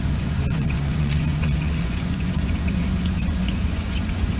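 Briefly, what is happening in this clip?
A person chewing a mouthful of fried rice, with a few soft clicks from a spoon and chopsticks against the takeout containers. A steady low hum runs underneath.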